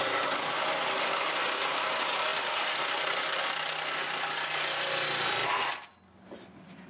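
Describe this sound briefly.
Power drill driving a hole saw through the sheet-steel firewall of a BMW E36 body, the teeth rasping against the metal. It cuts in short bursts.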